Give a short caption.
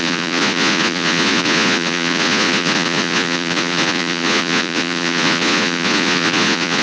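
Steady rush of white-water rapids and a low waterfall, an even roar of water.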